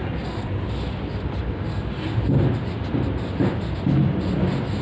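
Pencil scratching softly on notebook paper as a word is written by hand.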